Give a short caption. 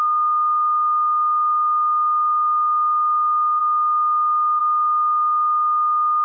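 Steady line-up test tone played with SMPTE colour bars on a videotape leader: one pure, unwavering pitch, the reference tone for setting audio levels.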